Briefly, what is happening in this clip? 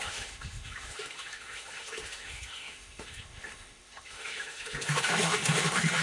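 Liquid pouring and splashing from a plastic jug into a plastic drum. It runs steadily.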